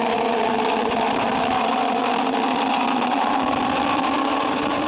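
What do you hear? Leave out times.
A pack of Legends race cars' Yamaha motorcycle engines running together on the track, a steady multi-engine drone whose pitch drifts slightly up and down.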